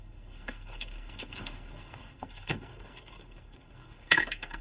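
Scattered clicks and light knocks of a consumer unit and hand tools being handled against a wall, with a louder cluster of rattling clicks about four seconds in.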